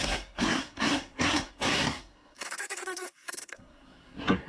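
Cordless Milwaukee impact wrench hammering in about six short trigger bursts, then a longer run, as it drives a two-jaw puller's forcing screw to pull the swing-axle tube off a VW Beetle transaxle. A single sharp knock comes later on.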